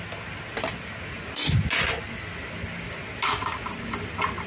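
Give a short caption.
Cordless impact wrench run on the Honda Scoopy's CVT clutch nut.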